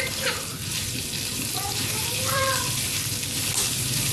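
Pieces of pork belly sizzling in a frying pan as they are stirred, with one sharp click about three-quarters of the way through.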